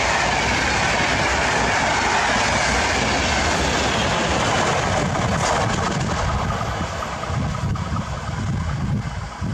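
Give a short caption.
Electric-hauled passenger train of UIC-X coaches passing at speed: a steady loud rush of wheels on rail.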